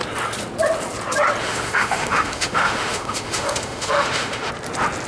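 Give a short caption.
Police explosives-detection dog working a search on leash.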